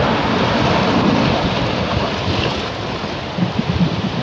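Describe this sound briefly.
Sea surf breaking and washing over shoreline rocks.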